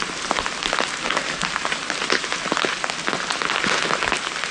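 Light rain pattering: scattered drops tapping irregularly, several a second, over a faint steady hiss.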